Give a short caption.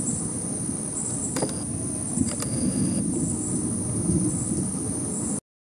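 Insects droning steadily at a high pitch, with a repeating pulsed insect call underneath, over a low outdoor rumble.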